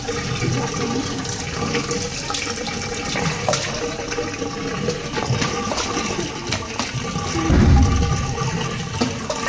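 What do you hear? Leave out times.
Water running steadily from an outdoor wall tap as hands are washed under the stream, splashing onto the concrete.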